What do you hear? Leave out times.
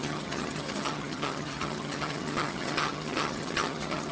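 Hot oil in a large wok sizzling and crackling as battered chicken pieces deep-fry, with many sharp pops over a steady hiss and a faint low hum underneath.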